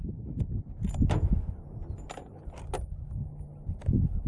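Short metallic clicks and scrapes of a Thompson Center Venture bolt-action rifle's bolt being worked after a shot, opening, drawing back to eject the spent .300 Win Mag case and closing again, over a low rumble.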